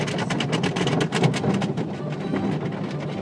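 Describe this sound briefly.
Automatic car wash heard from inside the car: water jets and cloth brushes washing over the body and windows in a steady rush.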